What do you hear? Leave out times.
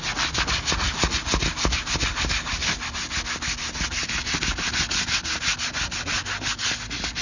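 Hand brush scrubbing a wet, soapy car door trim panel.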